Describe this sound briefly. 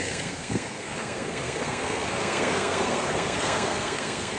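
Small surf breaking and washing up a sandy beach.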